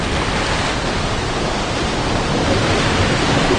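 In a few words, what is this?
sea water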